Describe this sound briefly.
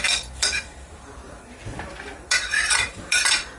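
A spoon scraping and tapping on a ceramic plate as shredded vegetables are pushed off it into a glass bowl: a few short scrapes early, a quieter spell.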